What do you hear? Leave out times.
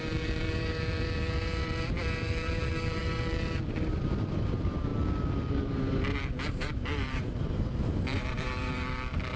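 Yamaha RX-King's 135 cc two-stroke single-cylinder engine under hard acceleration, heard from the rider's seat.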